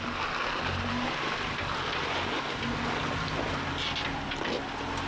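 Lifted Jeep Wrangler JK crawling slowly down a granite slab: its engine runs at low revs with a steady low drone, and the tyres give occasional sharp crunches and clicks on the rock.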